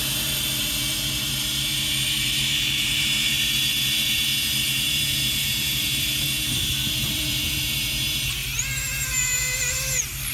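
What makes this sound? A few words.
drone motor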